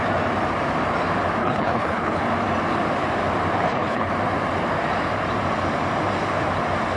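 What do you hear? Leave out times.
Steady engine rumble and hum of a passing general cargo ship's diesel.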